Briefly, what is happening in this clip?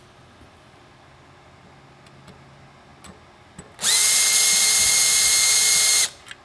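Cordless drill/driver backing out screws inside a floodlight housing.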